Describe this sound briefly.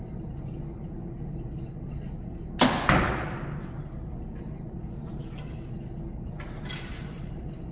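A 2014 PSE Dominator compound bow shot.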